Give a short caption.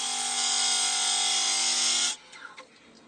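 Wood lathe running while a long-handled gouge cuts the spinning oak hollow form.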